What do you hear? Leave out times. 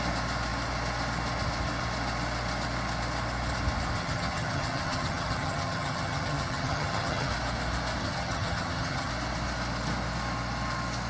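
Compact tractor engine running steadily under load, driving a mini round baler that is baling hay, with a faint steady whine above the engine hum.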